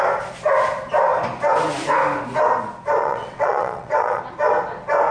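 Belgian Malinois crying out in a rapid run of about ten sharp yelping barks, about two a second, each starting sharply and trailing off.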